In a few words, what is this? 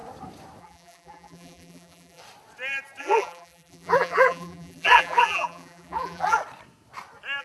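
dog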